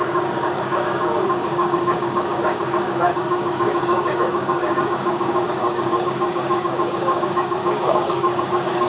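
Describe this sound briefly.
A steady mechanical hum holding one pitch throughout, under the indistinct chatter of people talking in the background.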